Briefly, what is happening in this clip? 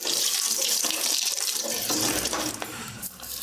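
Hot oil sizzling in a stainless-steel kadai, with a steady hiss.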